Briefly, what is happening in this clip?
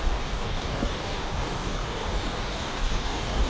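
Wind buffeting the microphone in irregular gusts over a steady rushing hiss.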